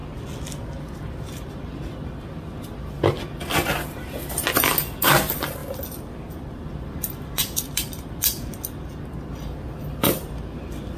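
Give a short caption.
Gritty succulent potting mix being scooped and pressed around a plant by hand and with a small metal tool.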